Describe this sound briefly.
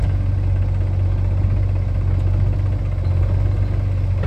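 Diesel engines of a JCB 3DX backhoe loader and a Mahindra tractor running close together, a steady low drone.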